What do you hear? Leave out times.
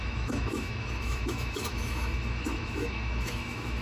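Small scattered clicks and taps of hands handling and prying at a metal engine control module case, over a steady low hum.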